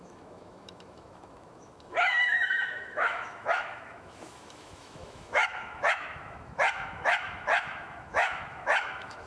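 Yearling male coyote barking in alarm at dogs nearby. One drawn-out bark-howl about two seconds in, then a string of about nine short, harsh barks in uneven groups.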